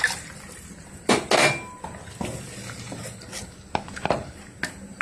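Wooden spatula stirring vegetables in water in a frying pan, knocking and scraping against the pan. There is a last splash of poured water at the very start, two louder knocks about one and a half seconds in with a brief ring from the pan, then softer taps.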